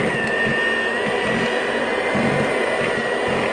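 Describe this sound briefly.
Electric hand mixer running continuously, its motor whine wavering slightly in pitch as the beaters work through a thick batter of oil, melted butter and dry ingredients in a plastic bowl.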